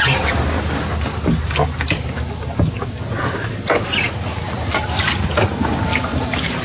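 Inflatable sea canoe being paddled under a rock overhang: short sharp knocks and taps roughly once a second, over a steady low rumble.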